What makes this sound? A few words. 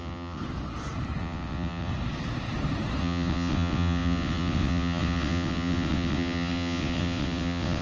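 surf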